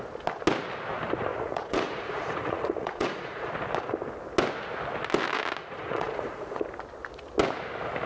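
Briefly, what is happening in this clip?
A Magnolia 49 fireworks battery (multi-shot cake) firing shot after shot.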